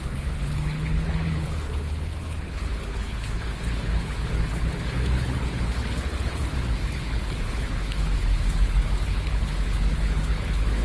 Toucheng Township, Yilan County - Rainy Day
Rainy Day, Sitting in the square in front of the temple, The traffic soundst, Binaural recordings, Zoom H4n+ Soundman OKM II